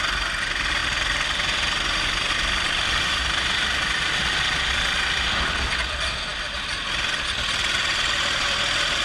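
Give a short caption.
A 270 cc four-stroke rental kart engine running hard at race speed, heard from on board the kart.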